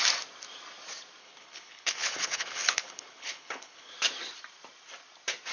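Handling noise of a seized vintage Homelite Model 500 chainsaw being turned over and set down on a wooden workbench by gloved hands: a rub at the start, then, from about one and a half seconds in, a cluster of short knocks and scrapes of the saw's metal on the bench, and a few light clicks near the end.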